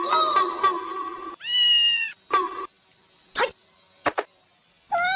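Kitten meowing: a drawn-out meow about one and a half seconds in, a short one just after, and another long meow near the end, with a couple of sharp clicks between them.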